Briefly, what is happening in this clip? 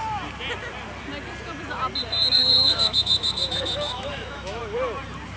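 Voices of players and spectators on the sideline, overlapping and indistinct.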